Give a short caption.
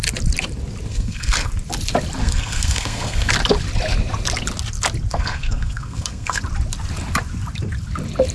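Steady low rumble of wind and water around a small outrigger boat, with scattered light clicks and knocks from handling a fishing rod and reel.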